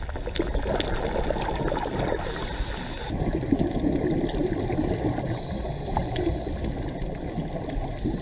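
Underwater ambience picked up by a camera in its housing: a steady, muffled rush of water with scattered faint clicks.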